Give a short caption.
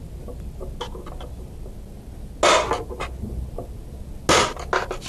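Sharp clicks and knocks from a blender's drive coupling being tapped tight onto its motor shaft, with a screwdriver jammed through the coupling.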